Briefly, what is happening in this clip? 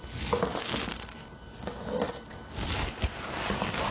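Rustling and scraping of a cardboard Hermès gift box being unwrapped: the ribbon slides loose and the box is handled, in a run of short rustles with a few light clicks.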